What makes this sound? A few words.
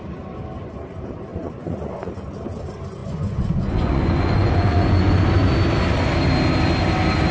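ferry engine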